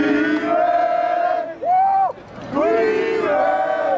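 A group of football players yelling together in unison: a long held shout, a short one that rises and falls about two seconds in, then another long shout.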